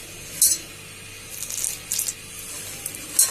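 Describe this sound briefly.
Hands mixing flour and water into dough in a stainless-steel bowl, faint, with a few light clicks against the bowl.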